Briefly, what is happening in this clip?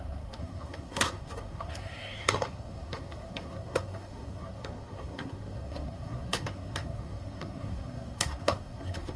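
Irregular metallic clicks and clinks of a circular saw blade.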